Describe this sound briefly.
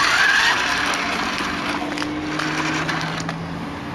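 Toy remote-control truck on a concrete sidewalk: a few knocks and clicks as it is handled and set down.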